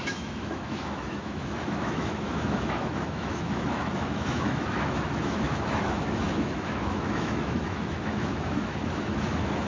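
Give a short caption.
Freight train's open-top hopper cars rolling past, a loud steady rumble and clatter of steel wheels on rail.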